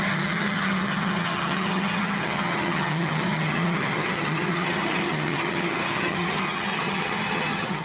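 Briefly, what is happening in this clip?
Diesel pulling tractor under full load, pulling a weight-transfer sled down the track. The engine revs up.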